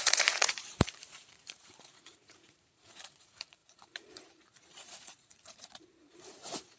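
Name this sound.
leaf rustling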